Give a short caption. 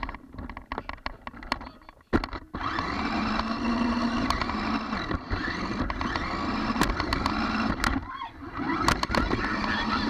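Small electric motor of a toy RC car running with a steady hum as it drives across carpet, with knocks and rattles as it bumps around.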